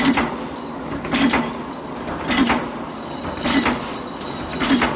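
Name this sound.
punch press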